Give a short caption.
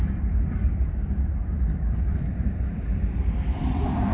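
Low, steady rumble of a consist of CN GE diesel locomotives moving slowly through the yard.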